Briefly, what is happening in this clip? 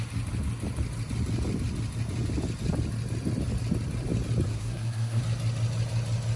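1953 Oldsmobile 88's Rocket V8 idling steadily, with a low hum and an uneven pulsing.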